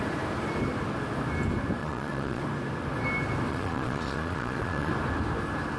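Steady rumbling hubbub of a Skytrain station ticket hall, with a few short high beeps from the fare gates as cards are tapped.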